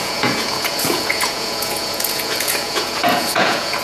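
A metal spoon clinking against a stone-effect nonstick frying pan of beans: a few light taps, then two sharper clinks near the end as the spoon is set down in the pan.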